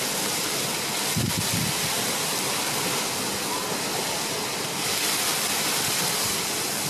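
Steady outdoor wind hiss, with a brief low buffet on the microphone about a second in and a louder stretch of hiss a little past the middle.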